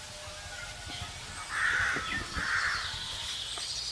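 A crow cawing twice in quick succession, two harsh calls about two seconds in.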